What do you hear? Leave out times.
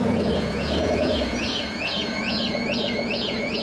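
Citroën GT concept car's engine running with several short blips of revs.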